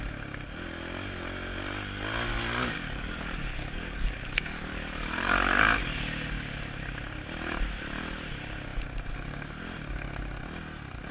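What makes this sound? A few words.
dirt bike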